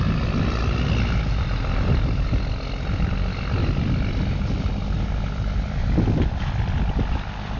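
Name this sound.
engine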